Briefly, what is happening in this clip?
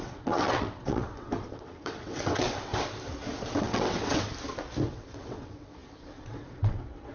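Plastic shrink wrap crinkling and tearing as it is stripped off a cardboard card box.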